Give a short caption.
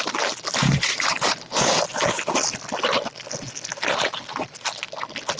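Clear plastic wrap crinkling and crackling irregularly as hands pull it off a baseball.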